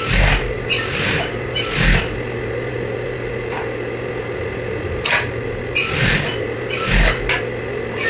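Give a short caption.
Industrial single-needle sewing machine hemming fabric.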